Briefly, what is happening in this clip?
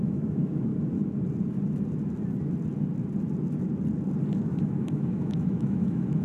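Cabin noise of a Boeing 737-400 on final approach: a steady, loud rush of its CFM56 jet engines and airflow heard through the cabin.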